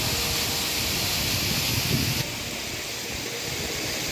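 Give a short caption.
Water falling down an artificial rockwork waterfall, a steady splashing hiss.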